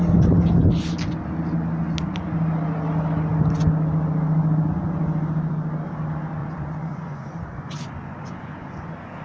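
A motor vehicle's engine running with a steady low hum that fades gradually through the second half.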